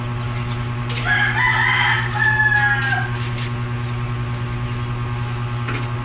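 A rooster crowing once, a call of about two seconds starting about half a second in, over a steady low hum.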